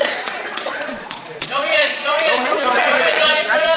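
High-pitched young children's voices chattering and calling, with a few sharp knocks in the first couple of seconds.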